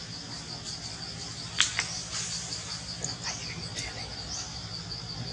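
Insects chirring steadily in a high, evenly pulsing trill, with a short, sharp, falling chirp about one and a half seconds in and a few fainter chirps after it.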